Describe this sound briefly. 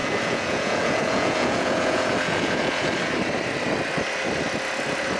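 Honda CRF250L's single-cylinder four-stroke engine running under way, its pitch rising and falling gently with the throttle, over a steady rush of wind and tyre noise on a gravel road.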